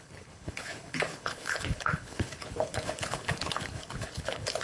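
Wooden spoon beating an egg into thick choux pastry dough in a stainless steel saucepan: irregular wet squelches and slaps with sharp knocks, starting about a second in.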